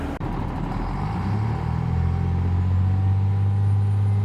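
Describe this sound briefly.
Irish Rail Class 29000 diesel multiple unit's underfloor diesel engines idling at the platform.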